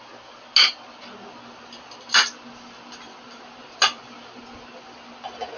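Three sharp clicking knocks of hard objects, about a second and a half apart and each quieter than the last, as paint cans, cups and brushes are handled on the work table; a few softer clinks follow near the end.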